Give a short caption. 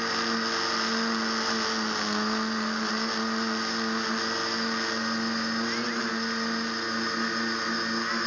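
Electric motors and propellers of a V-tail quadcopter in flight, heard from the camera mounted on the airframe: a loud, steady humming whine.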